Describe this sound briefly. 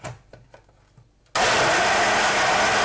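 A few light knocks as the cup is fitted onto a personal blender's base.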